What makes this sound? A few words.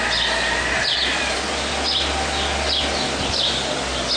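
cricket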